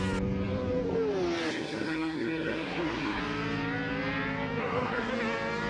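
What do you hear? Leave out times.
600cc supersport racing motorcycles at race pace, engines revving up through the gears and dropping back on braking for the corners, several bikes heard at once.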